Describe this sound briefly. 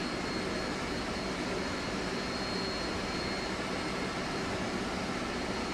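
Steady machinery noise of an air-conditioning chiller plant room, pumps and plant running: a continuous hum and hiss with a faint steady high whine.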